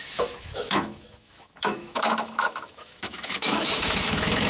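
A few clicks and knocks, then the Yanmar YM2002's three-cylinder diesel engine starts about three and a half seconds in and runs steadily, growing louder toward the end.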